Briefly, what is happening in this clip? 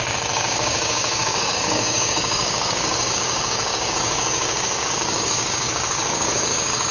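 Richpeace large-area automatic sewing machine running steadily, its gantry-mounted head stitching a large panel, with a hiss over it.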